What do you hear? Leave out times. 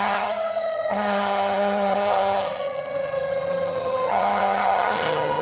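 Fire truck responding under siren: a siren winds down in one long, slowly falling wail while a horn blasts several times early on, with the truck's engine rumbling underneath.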